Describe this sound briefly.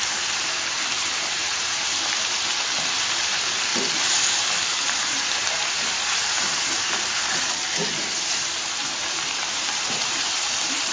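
Shrimp, sliced chillies, shallots and garlic sizzling in a little water in a nonstick wok while being stirred with a silicone spatula, with scattered soft knocks of the spatula against the pan. The sizzle grows a little louder as the liquid cooks down.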